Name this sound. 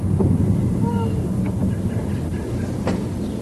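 swing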